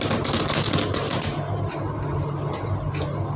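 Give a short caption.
Plastic fidget toys being handled, giving sharp clicks and taps.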